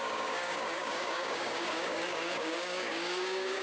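Porsche 911 GT3's naturally aspirated flat-six revving hard as the car accelerates away from the start line, a loud steady high engine note whose pitch dips briefly about three seconds in and again at the end, as at gear changes.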